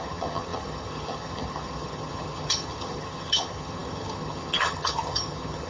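Metal fork clinking against a glass bowl while diced cheese is scraped out. A few sharp, ringing clinks start about two seconds in and come more often near the end.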